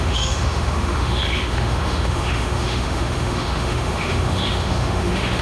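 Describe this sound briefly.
Water trickling steadily from a small garden pond's spillway, with birds chirping now and then in short warbling trills.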